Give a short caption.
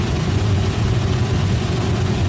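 Loud, steady drone of a helicopter in flight, heard from inside the cabin: a strong low hum from the engine and rotor under a constant hiss.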